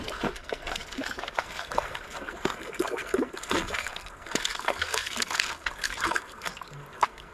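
River water splashing and dripping close by as a hooked brown trout thrashes at the surface and is handled in the water. It comes as many small irregular splashes and trickles, busiest a little past the middle.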